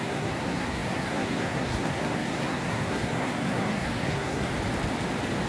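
Heavy rain falling steadily on a waterlogged road, an even, unbroken wash of rain noise.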